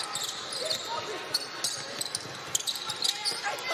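Basketball dribbled on a hardwood court during live play, repeated sharp bounces mixed with court noise and faint voices from the floor.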